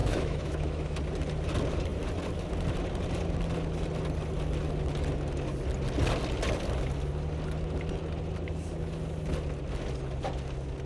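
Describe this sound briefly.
Off-road vehicle's engine running at low speed, its pitch slowly rising and falling, with knocks and rattles from the body and suspension as it crawls over a rocky dirt trail.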